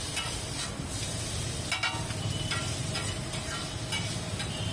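Chowmein noodles sizzling on a large flat tawa griddle while metal spatulas toss and scrape them, with repeated clicks and clatters of metal on metal, a quick cluster of them about one and a half seconds in.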